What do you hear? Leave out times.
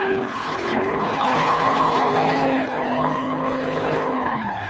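Car engine revving hard while the car spins donuts, its tires squealing continuously on the pavement. The revs rise and fall over and over.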